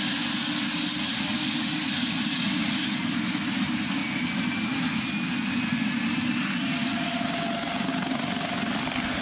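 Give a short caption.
Helicopter turbine and rotor running up for take-off.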